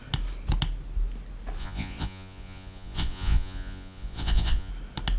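Computer mouse buttons clicking, scattered single and double clicks with a quick run of several clicks about four and a half seconds in.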